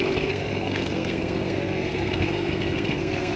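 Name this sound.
chainsaw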